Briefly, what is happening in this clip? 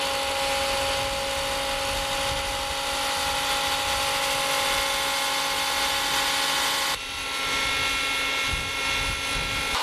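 Electric blender motor running steadily with a whining hum, its tone shifting abruptly several times as if switched between speeds.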